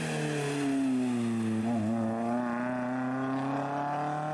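Rally car's engine at high revs as the car passes. Its pitch sinks to a low point about two seconds in, then climbs steadily as the car accelerates away.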